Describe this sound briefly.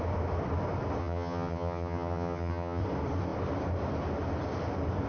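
MTR M-Train electric multiple unit heard from inside the car while running between stations: a loud, steady rumble of wheels on rail and running gear with a strong low hum.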